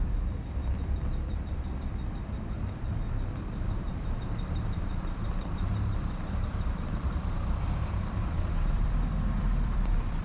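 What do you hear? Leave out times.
A heavy road vehicle's engine running close by over steady street noise.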